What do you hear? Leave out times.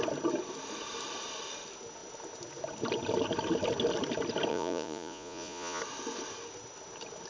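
Scuba diver breathing through a regulator underwater.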